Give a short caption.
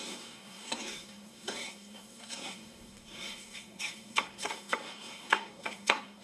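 Sparse wet clicks and taps against a ceramic bowl as a potato cheese ball is dipped in egg batter.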